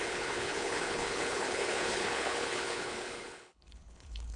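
A handheld electric power tool runs steadily, a hiss with a faint motor whine. It eases off and cuts out abruptly a little over three and a half seconds in, leaving a much quieter low rumble.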